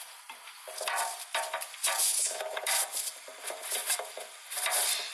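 Irregular bursts of rustling and scraping handling noise on a microphone. They start about half a second in and come several times, with short gaps between them.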